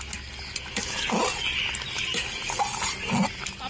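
A metal ladle clicking against and stirring in an aluminium pot of simmering khichuri, over a steady low hum, with two short, louder low sounds, one about one and a half seconds in and one near the end.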